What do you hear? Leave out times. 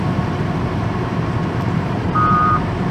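Doosan DL420 CVT wheel loader working: its diesel engine runs steadily with whines rising and falling as it loads.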